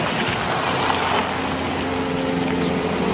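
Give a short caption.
A car door shuts with a thump.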